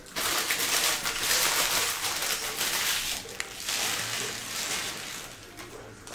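Foil Panini Prizm Basketball hobby-pack wrappers crinkling as they are handled, starting about half a second in and loudest over the next few seconds, then softer.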